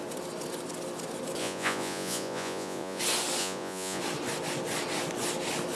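Hands pressing a ball of dough flat, then a wooden rolling pin rolling it out on a plastic cutting board: soft rubbing, brushing strokes with a few light clicks, over a steady low hum.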